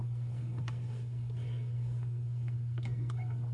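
A steady low hum with a few faint, scattered clicks and taps, like a phone being handled and small toy pieces being touched.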